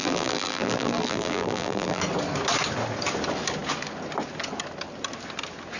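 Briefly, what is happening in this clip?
Knocks and clatter inside a vehicle's cabin.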